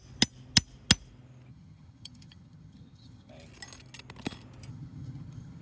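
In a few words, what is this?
hammer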